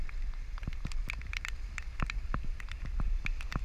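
Raindrops ticking on a GoPro's waterproof housing: sharp, irregular taps several times a second over a low steady rumble.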